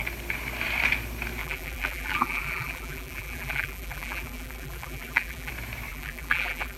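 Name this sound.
scissors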